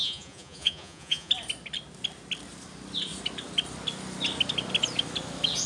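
A flock of caged Java sparrows chirping: many short high chips with a few longer downward-sliding calls, crowding closer together in the second half.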